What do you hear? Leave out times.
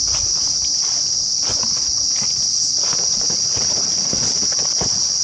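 A steady, high-pitched chorus of forest insects, with irregular footsteps on leaf litter and leaves rustling as someone walks through undergrowth.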